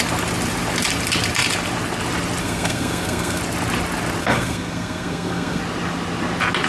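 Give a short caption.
Kitchen work.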